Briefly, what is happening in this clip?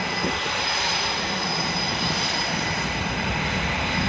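Jet fighter engines.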